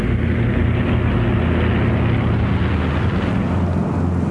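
Martin Mars flying boat's four Wright R-3350 radial piston engines and propellers making a steady, deep drone as it flies low.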